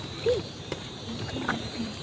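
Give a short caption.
Scattered soft clicks and knocks of a mithun carcass being pulled apart and cut by hand, over a steady high insect drone, with a few faint voices.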